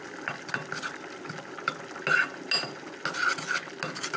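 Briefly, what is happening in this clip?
Metal spoon stirring and scraping a melting mix of cornstarch, baking soda, cocoa butter and shea butter in a bowl set over a pot of boiling water, as a double boiler. The scrapes are irregular, with a sharper clink of spoon against bowl now and then.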